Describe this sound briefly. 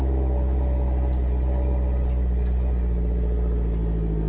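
Vehicle engine running steadily as it drives a rough track, picked up close by a camera on the rear bumper.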